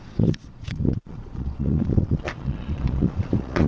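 Wind rumbling on the microphone while the camera is carried, with a loud handling thump about half a second in and a couple of sharp clicks later.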